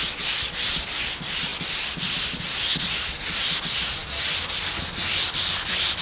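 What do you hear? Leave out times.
Hand sanding of polyurethane primer on a pickup tailgate with a small sanding block and 220-grit paper.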